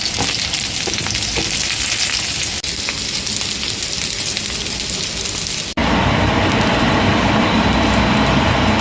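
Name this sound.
frying food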